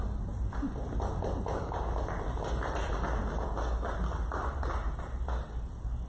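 An irregular run of sharp taps, about three a second, thickening about a second in and stopping shortly before the end, over a steady low hum.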